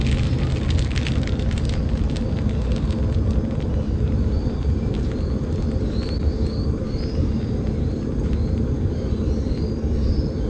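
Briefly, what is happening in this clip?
Steady low rush of a portable butane gas stove's burner heating a cast iron skillet.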